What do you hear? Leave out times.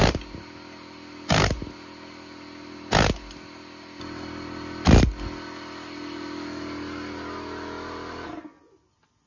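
Pneumatic air hammer with a punch bit, driving out a rubber differential mount.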